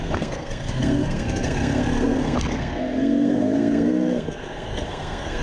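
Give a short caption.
Husqvarna TE250i two-stroke dirt bike engine revving up and down under constant throttle changes on rocky single track. The pitch rises and falls repeatedly.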